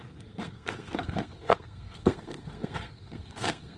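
Camping gear being pulled out of a nylon backpack and set down on dry leaf litter: irregular rustling of fabric and crunching dry leaves, with a few sharper clicks and knocks.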